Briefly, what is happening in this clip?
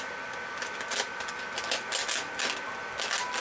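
3x3x3 Rubik's cube being turned by hand, its plastic layers clicking irregularly as they are scrambled.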